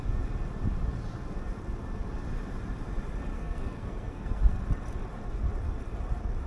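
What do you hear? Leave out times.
Steady wind rumble on the microphone and tyre noise from an electric trike being ridden along a paved street at about 13 mph.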